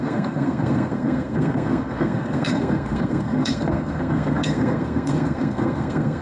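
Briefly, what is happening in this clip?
Beko WTK104121W washing machine mid-wash in its Powerstream action.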